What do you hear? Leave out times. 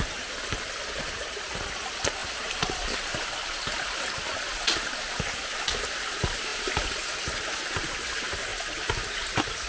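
Water running in a small stone-lined mountain stream, a steady even hiss.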